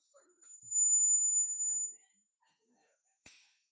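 A single piercing high-pitched whistle from the video call's audio: acoustic feedback that swells up, holds for about two seconds and fades away. A sharp click follows near the end.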